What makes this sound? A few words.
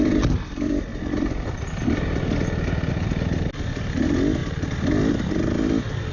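dirt bike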